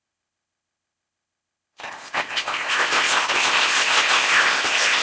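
Complete silence for about two seconds, then a crowd applauding: a loud, dense clatter of many hands clapping.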